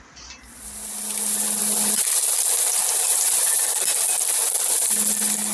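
Marinated chicken legs sizzling in hot oil, a dense crackling hiss that starts abruptly under a second in. A low steady hum sounds under it for a while and again near the end.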